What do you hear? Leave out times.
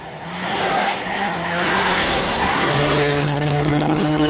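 Subaru Impreza rally car's flat-four engine at full throttle on a close approach.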